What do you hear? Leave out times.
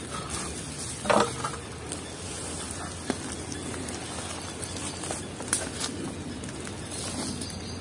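Mostly very quiet.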